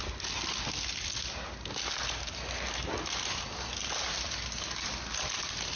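A plush lizard toy crinkling and rustling in irregular bursts as two Great Danes tug and chew on it between them.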